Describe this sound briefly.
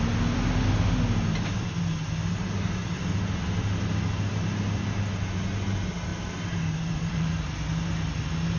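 Mercedes-Benz truck's diesel engine, heard from inside the cab while driving.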